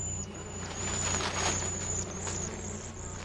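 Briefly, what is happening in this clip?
Mule deer buck rubbing its antlers against brush to scrape off the velvet.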